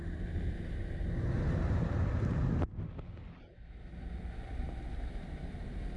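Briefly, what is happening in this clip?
Cummins ISL inline-six diesel of a 2010 Peterbilt 335 rear-loader garbage truck running steadily at idle.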